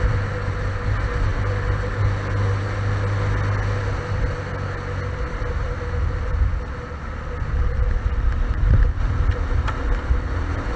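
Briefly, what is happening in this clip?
Small motorcycle engine running steadily on the move, with wind and road rumble from riding a dirt and gravel track.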